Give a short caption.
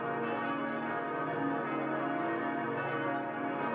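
Full peal of several church bells ringing together, their tones overlapping in a continuous, unbroken peal.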